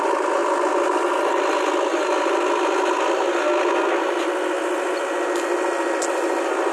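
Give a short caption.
JCB 3DX Eco backhoe loader's diesel engine running steadily under load while the backhoe digs and loads soil, with rattling and clanking from the arm and bucket.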